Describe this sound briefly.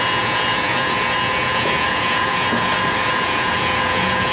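Electric heat gun running steadily.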